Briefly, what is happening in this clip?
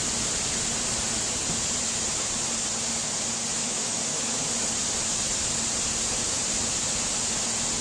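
Corn sheller running steadily as ear corn is shelled, a continuous high hiss over a steady low hum.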